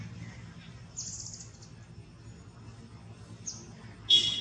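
Several short, high-pitched chirping animal calls. A buzzy one lasts about half a second just over a second in, and a louder, fuller one comes about four seconds in, with quick single chirps around it.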